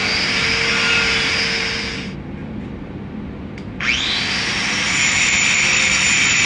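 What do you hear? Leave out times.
Handheld angle grinder spinning up and grinding on a steel weld test plate in three bursts.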